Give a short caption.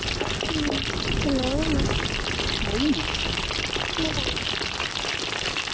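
Shrimp, squid and egg frying in hot oil in a wok: a steady, loud sizzle.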